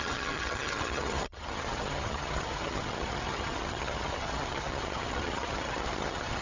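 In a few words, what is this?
rain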